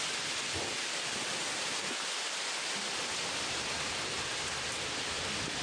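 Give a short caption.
Heavy rain pouring steadily in a thunderstorm, with gusty wind rumbling low on the microphone.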